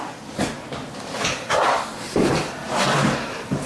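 Chiropractic neck adjustment: a single sudden crack from the neck joints partway through, with breathy sounds around it.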